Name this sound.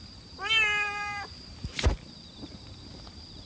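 cat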